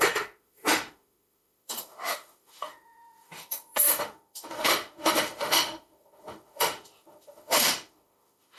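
Cooking pots and their metal lids clattering: a string of sharp knocks and clanks, some loud, as lids are set on the pots.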